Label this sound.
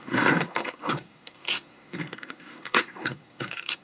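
plastic bricks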